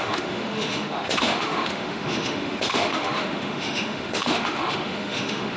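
Cardboard dispenser on a horizontal flow wrap machine running in cycles: a sharp metallic clack and clatter about every one and a half seconds, over a steady mechanical running noise.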